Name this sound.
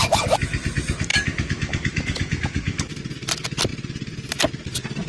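engine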